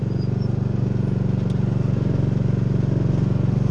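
Riding lawn mower engine running steadily while it tows a wagon carrying riders.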